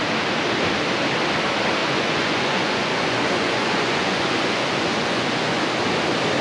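Steady, even rush of a tall waterfall plunging down a cliff into a gorge.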